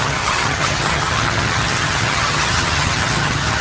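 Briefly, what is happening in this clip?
A car driving slowly over a wet, slushy snow-covered street, heard from the car: a steady rushing noise of tyres in slush and wind on the microphone over a low rumble.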